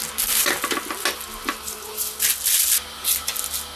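Objects set down on a hard tabletop and a thin plastic bag handled: a few sharp knocks in the first second and a half, then crinkling and rustling of the plastic.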